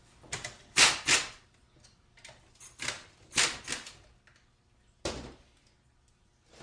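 A pneumatic shop air tool on a compressed-air hose, fired in a series of short, irregular bursts of hiss, the last about five seconds in.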